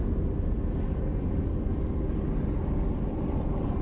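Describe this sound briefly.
Propeller aircraft flying low past overhead.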